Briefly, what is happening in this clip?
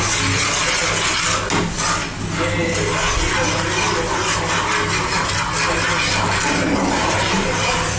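Wooden spatula stirring and scraping red spice paste around a frying pan of hot, foaming butter and oil, over a steady sizzle.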